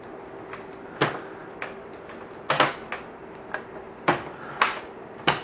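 Bottom access cover of a Dell Latitude E6520 laptop being pressed back onto the base, its clips clicking into place in a series of sharp snaps a second or so apart.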